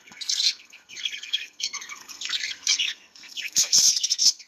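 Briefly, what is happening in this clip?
A flock of budgerigars chattering, a continuous mix of rapid warbling chirps and squawks, dotted with short sharp clicks.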